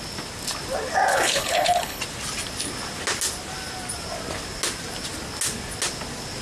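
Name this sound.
dishes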